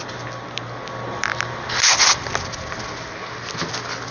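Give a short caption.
Rustling and handling noise on a hand-held phone microphone as it is carried.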